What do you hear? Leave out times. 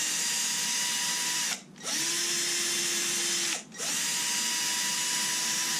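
Cordless drill spinning a small wire brush in a threaded bolt hole in an engine block to clear out packed grime.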